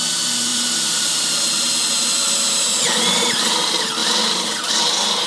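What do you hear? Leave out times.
Cordless drill with a step bit drilling into the steel wall of a beer keg: four short trigger bursts.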